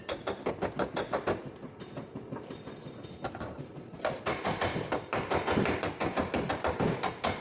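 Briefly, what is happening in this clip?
Welding on the car's steel rear body panel.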